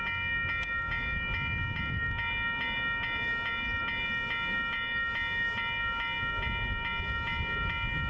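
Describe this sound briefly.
Railroad grade-crossing warning bells ringing steadily and without a break, the signal that a train is approaching and the crossing gates are coming down.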